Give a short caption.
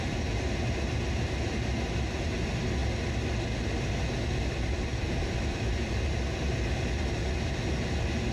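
Lockheed C-5M Super Galaxy's four turbofan engines in flight: a steady, unbroken drone, heaviest in a low rumble.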